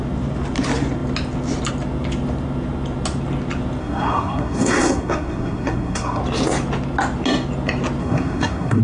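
Close-up eating sounds: a spoon and chopsticks clicking against a bowl, with brief slurps and chewing of a spicy seafood stew. One short hum comes near the end.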